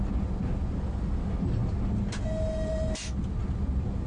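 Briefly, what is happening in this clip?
ChS200 electric locomotive cab at speed: a steady low rumble from the running gear and traction equipment.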